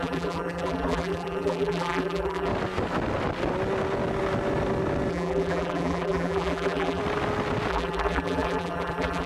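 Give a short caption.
Air-cooled VW flat-four engine of a tube-frame off-road buggy running hard at racing speed, its pitch dropping briefly and climbing again a few times as the driver shifts or lifts. Wind buffets the microphone throughout.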